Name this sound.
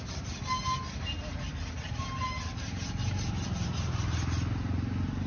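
knife sharpening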